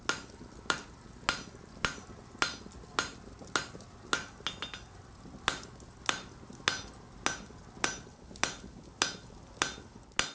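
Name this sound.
hammer on anvil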